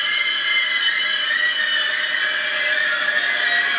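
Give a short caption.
Thalys high-speed train rolling slowly along an underground station platform, its wheels squealing in several high, steady tones over the rolling rumble.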